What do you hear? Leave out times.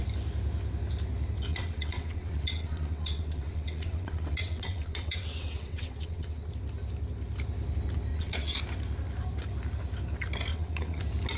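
Metal spoon and fingers clinking and scraping on ceramic dinner plates while eating, in scattered sharp clinks, over a steady low hum.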